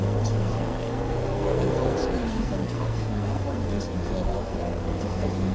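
Steady low drone of a car's engine and tyres, heard from inside the cabin while driving at road speed.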